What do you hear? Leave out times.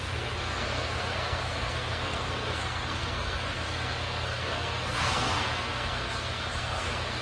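Steady low rumble of indoor arena background noise.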